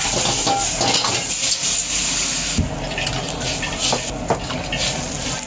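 Vegetables sizzling in a hot iron wok as a steel ladle stirs them and knocks against the pan, with a sharp knock about three seconds in; liquid is added and sizzles and splashes in the hot wok.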